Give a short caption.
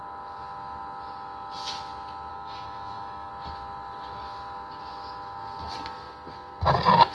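Scissors cutting fabric by hand with faint, scattered snips over a steady electrical hum.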